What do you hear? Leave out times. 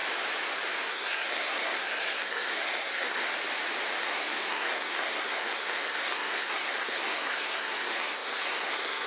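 Mountain waterfall and the rushing cascade below it, a loud, steady roar of falling and churning white water.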